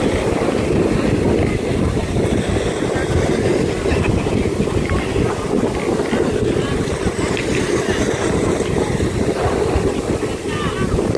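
Wind buffeting the microphone: a steady, gusting low rumble.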